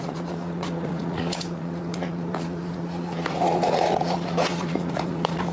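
Small cardboard box being worked open by hand: a run of scraping, rubbing and small clicks as its tight flaps are pried and pulled apart, with a longer rubbing scrape about three and a half seconds in. A steady low hum runs underneath.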